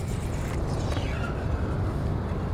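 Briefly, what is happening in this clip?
Steady wind rumbling on the microphone, with a few faint clicks and scrapes scattered through it.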